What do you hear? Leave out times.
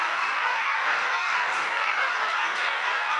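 Audience applauding: dense clapping that starts abruptly and holds at a steady level.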